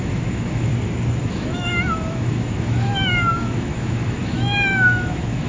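A domestic cat meowing three times, each call about half a second long and falling in pitch, the last one the loudest.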